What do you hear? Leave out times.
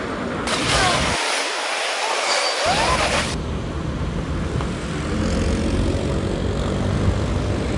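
Road and wind noise while riding an electric scooter in heavy city traffic.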